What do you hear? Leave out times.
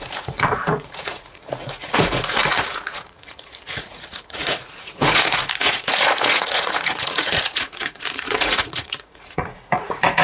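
Clear plastic grocery bags crinkling and rustling as they are handled and opened.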